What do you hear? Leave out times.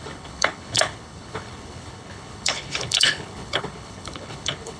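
Hard plastic toy food and a plastic toy plate clicking and knocking as they are handled and set down: scattered light taps with a few louder clacks.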